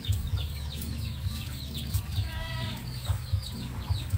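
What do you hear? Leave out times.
Chickens nearby: many chicks peeping in quick, falling chirps.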